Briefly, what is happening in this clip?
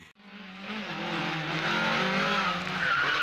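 Lada rally cars' four-cylinder engines revving hard through a tight corner, the pitch rising and falling with throttle and gear changes, with tyres squealing.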